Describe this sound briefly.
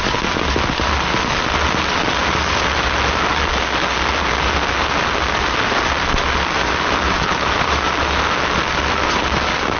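Heavy rain falling steadily on rice paddies and vegetation.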